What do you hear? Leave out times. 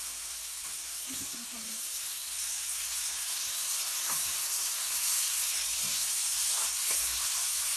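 Spiced onion masala for beef curry sizzling in a nonstick frying pan with a little water added, being braised and stirred with a wooden spatula, with a few light scrapes.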